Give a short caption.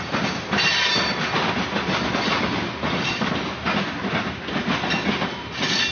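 Freight train of coal hopper cars rolling past: a steady rumble of steel wheels on rail, clicking over the rail joints, with a few louder high-pitched screeches.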